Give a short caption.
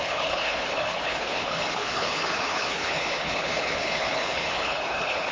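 Electric heat gun blowing hot air steadily, warming a vinyl badge overlay so it conforms. The rush swells and eases slightly now and then.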